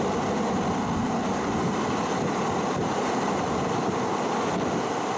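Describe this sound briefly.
San Francisco Muni Metro light rail vehicle running through a tunnel: a loud, steady rumble of steel wheels on rails.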